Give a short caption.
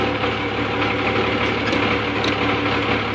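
Heavy truck diesel engine running on its own, coughing and rough, which the owner puts down to bad injectors.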